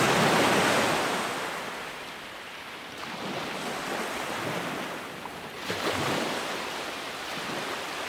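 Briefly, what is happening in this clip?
Ocean surf: waves breaking and washing in, the roar swelling and falling away in a slow cycle.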